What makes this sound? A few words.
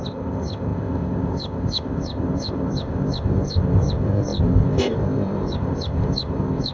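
chick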